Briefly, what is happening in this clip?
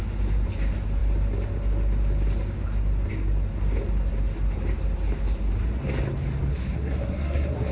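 Volvo double-decker bus running along the road, heard from the upper deck: a steady low engine and road rumble.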